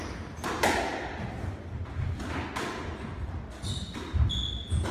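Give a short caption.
Squash rally.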